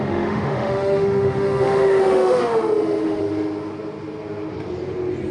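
Supercars V8 race car running at speed as it passes by: a steady high engine note that grows loudest about two seconds in, then drops in pitch and fades as the car goes away.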